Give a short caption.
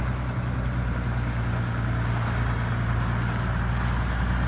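International 3688 tractor's diesel engine running steadily as the tractor is driven slowly.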